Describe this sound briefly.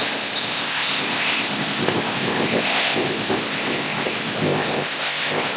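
Steady rush of wind on the microphone and sea water from a moving boat.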